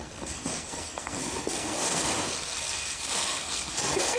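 Tissue paper and a gift bag rustling and crinkling as the paper is pulled out and handled, swelling about two seconds in and again near the end. A brief voice sound comes with the loudest moment near the end.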